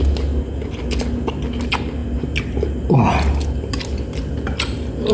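Eating sounds: chewing and scattered light clicks of chopsticks and a spoon against a glass bowl of noodles and shellfish. About two and a half seconds in, a brief loud sound falls sharply in pitch, and near the end a voice hums steadily.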